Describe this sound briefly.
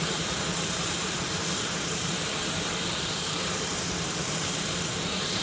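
Basler BT-67's Pratt & Whitney Canada PT6A-67R turboprop engines idling on the ground, a steady turbine hiss and whine.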